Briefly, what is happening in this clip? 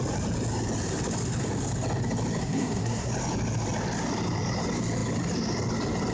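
The Ford Tri-Motor's three radial engines and propellers droning steadily in cruising flight, heard loud inside the cabin.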